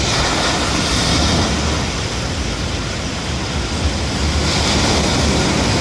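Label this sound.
ocean waves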